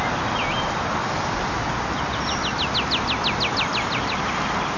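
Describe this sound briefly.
Outdoor park ambience: a steady wash of distant background noise with scattered short bird chirps and calls.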